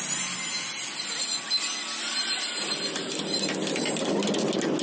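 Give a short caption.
Metalworking tool noise.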